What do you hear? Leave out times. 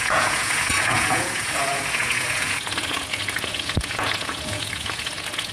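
Chicken feet frying in a metal wok, sizzling steadily as they brown, with a few clicks and scrapes of a spatula turning them.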